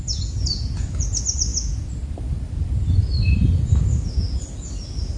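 Birds singing: several runs of quick high chirps over a steady low rumble that swells a little around the middle.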